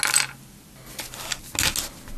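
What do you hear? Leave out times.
LEGO 1×4 plates being handled and pressed together: a few sharp plastic clicks.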